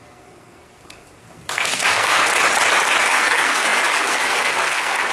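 Hushed for about two seconds apart from one faint click, then a theatre audience breaks suddenly into loud, steady applause.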